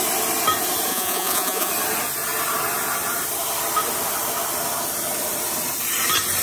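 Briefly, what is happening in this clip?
Swift-Cut CNC plasma cutter's torch cutting steel plate, making a steady loud hiss of arc and air that breaks off and resumes a few times.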